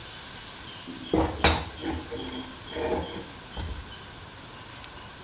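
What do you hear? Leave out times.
Semolina pancake batter frying in hot oil in a pan: a steady sizzle, loudest as the batter has just gone in and slowly easing. A few knocks sound over it.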